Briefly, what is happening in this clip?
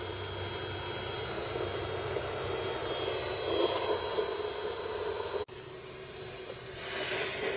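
Aster gauge 1 live-steam model of a DB class 01 locomotive running, with a steady steam hiss and mechanical running noise.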